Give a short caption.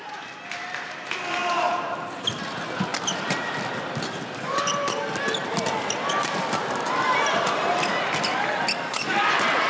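Live court sound of a badminton doubles match in a large hall: rackets striking the shuttlecock, shoes squeaking and stamping on the court floor, and players' voices.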